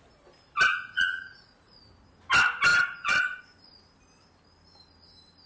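Malinois puppy giving short, sharp yelping barks: two about half a second in, then three in quick succession about two and a half seconds in.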